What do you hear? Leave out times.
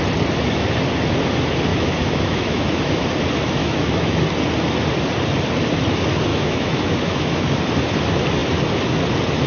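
Water pouring over a low concrete spillway into a river.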